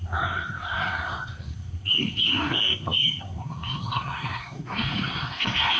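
Kittens meowing during play: a string of short mews, the loudest a few quick high-pitched calls about one and a half seconds in, followed by longer drawn-out mews.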